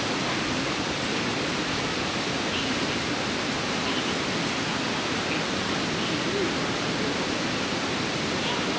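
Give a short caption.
Water rushing steadily over a river weir, an even, unbroken noise.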